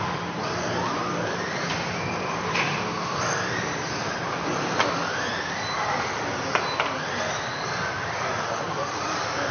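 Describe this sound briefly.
Several 1:10 electric RC off-road buggies racing at once, their motors whining in overlapping pitches that rise and fall as the cars accelerate and brake. A few sharp knocks.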